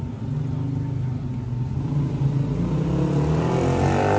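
A motor vehicle's engine running and accelerating, its pitch rising through the second half.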